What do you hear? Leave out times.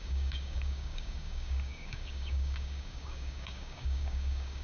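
Hands striking a beach volleyball during a rally.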